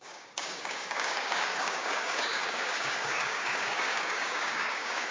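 Audience applauding at the end of a lecture. It starts about a quarter second in, quickly swells and then holds as steady, dense clapping.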